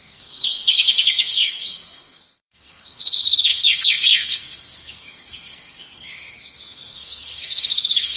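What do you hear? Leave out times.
Birdsong.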